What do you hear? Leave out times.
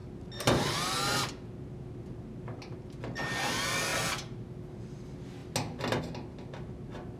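Cordless drill driver with a Phillips bit backing out the screws of a washer's metal rear cover.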